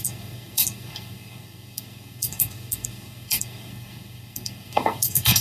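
Computer keyboard and mouse clicks. A few scattered single clicks come first, then a quick run of typing near the end.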